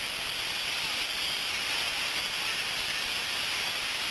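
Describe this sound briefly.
A steady, loud, high-pitched hiss with no tone or rhythm in it.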